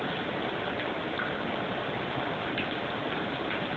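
Onion pakoras deep-frying in hot oil in a wok: a faint, steady sizzle with a few small pops from the oil.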